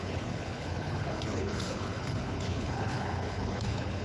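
A steady low hum with a few sharp clicks and faint voices in the background.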